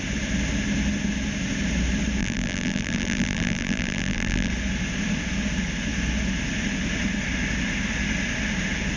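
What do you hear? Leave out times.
Single-engine propeller airplane in steady cruise: a constant engine and propeller drone mixed with wind rushing over the wing-mounted camera.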